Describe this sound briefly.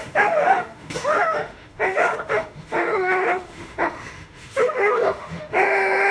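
A dog barking over and over in quick, high-pitched barks and yelps, a few of them drawn out longer.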